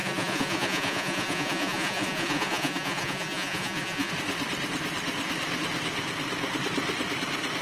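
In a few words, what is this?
helicopter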